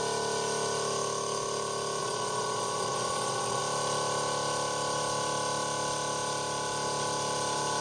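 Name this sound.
air compressor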